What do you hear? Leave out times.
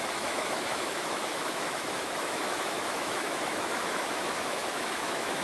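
Mountain river in spate, swollen with snowmelt, rushing white over rocks in a steady wash of water noise.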